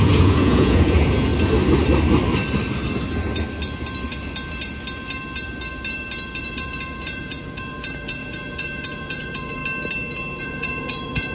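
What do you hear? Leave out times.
Freight train rolling through a grade crossing, its wheels and cars rumbling steadily.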